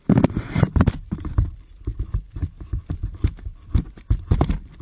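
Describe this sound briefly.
A black Labrador jostling a GoPro camera up close: irregular knocks, scuffs and rattles of the camera housing against the dog.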